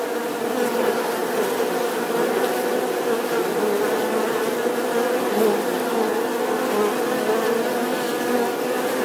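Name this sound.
bee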